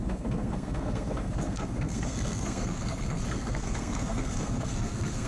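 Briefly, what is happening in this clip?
A fishing boat's engine running steadily, with a constant low drone.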